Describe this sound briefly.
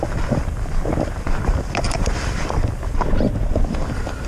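Footsteps on a dirt trail with a low, steady wind rumble on the microphone.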